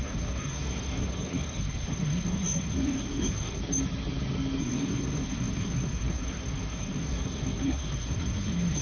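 3D printer's stepper motors whining at steady pitches that jump from one to another every second or so as the print head changes direction while printing, over the constant hiss of its cooling fans.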